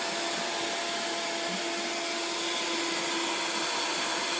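Vitamix blender running steadily at high speed, blending a thick batter of oats, banana and eggs while the tamper pushes it down into the blades.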